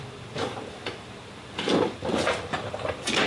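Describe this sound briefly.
Scattered knocks, clicks and clatter of tools and parts being handled in a workshop.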